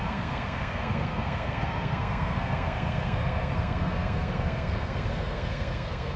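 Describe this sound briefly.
Diesel-hauled Pullman express train running past on the main line: a steady heavy rumble of locomotive and coaches that swells slightly.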